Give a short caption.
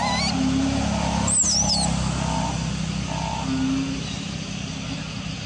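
Long-tailed macaques squealing.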